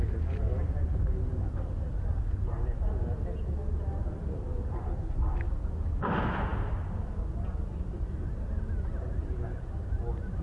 Mikolajczyka, Szczecin, Poland
Sounds of renovation.
25 September 2010